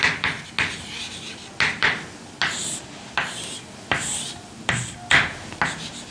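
Chalk on a chalkboard: quick taps and short strokes of handwriting, then several longer scraping strokes about two and a half to four seconds in as straight lines are drawn.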